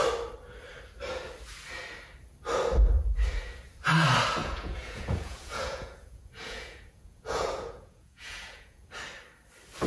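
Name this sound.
breathing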